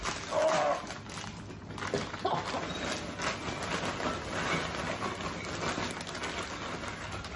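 Plastic chip bags crinkling as they are opened and handled, and crunchy chips pouring from the bags into glass bowls: a dense rustling crackle.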